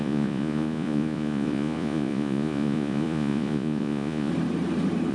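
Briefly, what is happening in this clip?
Cabin noise of a DHC-6 Twin Otter's twin PT6A turboprops and propellers climbing out after take-off: a loud, steady drone with strong propeller tones.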